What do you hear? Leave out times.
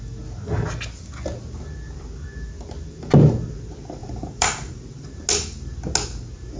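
Hard plastic housing of a small desktop aquarium clicking and knocking as it is handled, turned over and set down.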